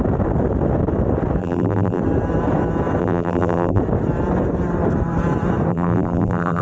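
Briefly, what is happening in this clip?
Two-stroke racing kart engines running at high revs, their pitch rising and falling repeatedly as they accelerate and lift off.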